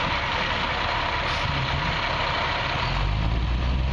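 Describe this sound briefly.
Fire truck engine running.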